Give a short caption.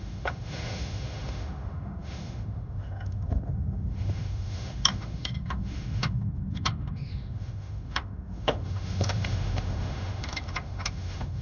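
Scattered light metallic clicks and clinks of bolts and hand tools being handled and fitted at a motorcycle engine's oil pump.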